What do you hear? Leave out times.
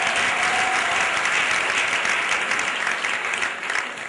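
Audience applauding a graduate.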